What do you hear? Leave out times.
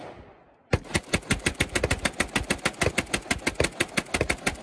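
AK-pattern rifle firing.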